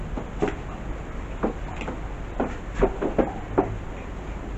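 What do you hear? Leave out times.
A few soft, irregular clicks and knocks in a quiet small room.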